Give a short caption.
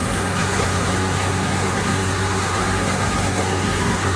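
Ursus C-360 3P tractor's three-cylinder Perkins diesel engine running steadily as the tractor drives across a field, heard from the driver's seat with a constant low drone.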